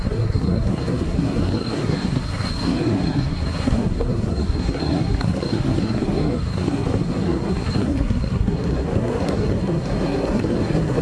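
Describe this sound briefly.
Wind rushing over the microphone and tyre noise from a 100-volt-class electric bike riding at speed on asphalt: a loud, steady rumble with a thin, steady high whine above it.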